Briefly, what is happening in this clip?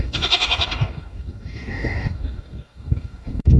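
Farm animals calling.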